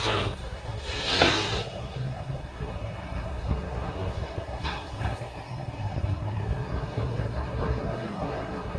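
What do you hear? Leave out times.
Vehicle engine running.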